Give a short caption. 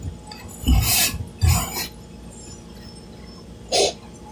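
Hands kneading a crumbly mixture of grated coconut and condensed milk in a glass bowl: a few faint, scattered rustles and soft knocks.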